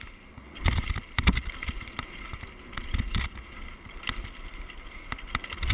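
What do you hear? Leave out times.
Downhill mountain bike descending a dirt forest trail at speed: wind buffeting the camera microphone, tyres rumbling over dirt and leaves, and the bike knocking and rattling over bumps all the way down.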